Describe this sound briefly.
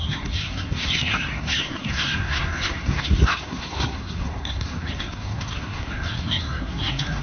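Many faint, short, high-pitched animal chirps and squeaks, scattered throughout, over a low steady rumble.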